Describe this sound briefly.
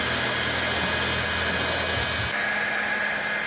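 Steady whirring noise with a low hum, like a small blower motor running.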